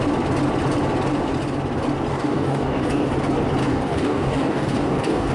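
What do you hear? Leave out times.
BR Class 25 diesel locomotive D7535's Sulzer six-cylinder engine running steadily under load as it draws its train away from the platform, with faint clicking from the wheels on the track.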